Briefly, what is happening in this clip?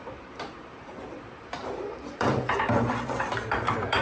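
Braided sprayer hose of a Moen Adler pull-down kitchen faucet being pulled through the faucet body, with metal clicks and rattles against the faucet and the stainless steel sink. The sounds come in two bunches.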